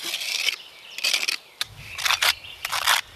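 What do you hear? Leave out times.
A small trowel scooping thick black mastic from a bucket and scraping it across the top of a concrete foundation pad.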